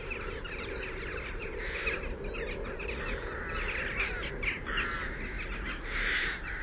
Budle Cottages, Bamburgh, UK - inlet soundscape ...
inlet soundscape ... small patch of sand visited by various flocks before they disperse along the coast ... bird calls from ... jackdaw ... crow ... rook ... black-headed gull ... common gull ... curlew ... dunlin ... oystercatcher ... wren ... parabolic ... background noise ...
United Kingdom